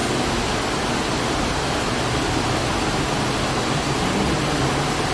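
Steady, even hiss with a low hum underneath: room tone, no distinct events.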